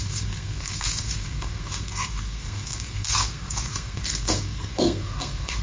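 Pink bead-filled floam slime being stretched and pulled apart by hand, giving faint, scattered sticky crackles and tearing pops. A louder, deeper pop comes about five seconds in, as the lump is dropped onto the slime in the dish.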